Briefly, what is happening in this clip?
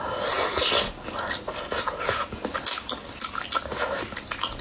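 A person biting and chewing mouthfuls of spicy hot-pot food taken up with chopsticks, with wet smacking and clicking mouth sounds coming irregularly.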